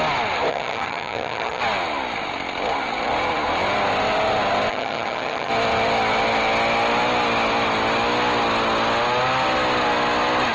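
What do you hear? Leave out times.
A two-stroke chainsaw runs at high revs as it cuts into a squared timber beam.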